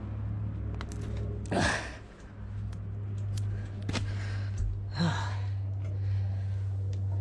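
Two strained, breathy grunts from a man, the first about one and a half seconds in and the second near five seconds in, as he forces a T-handle tyre repair tool into a puncture in a motorcycle rear tyre, with a few small clicks from the tool over a steady low hum.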